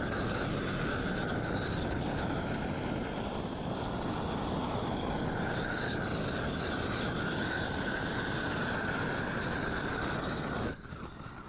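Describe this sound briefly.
Propane roofing torch burning with a steady loud rush while it heats a torch-down modified bitumen patch to fuse it onto the roof.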